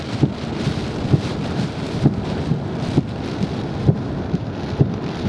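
Hurricane rain and wind: a loud, dense, steady hiss, with a short dull thump about once a second.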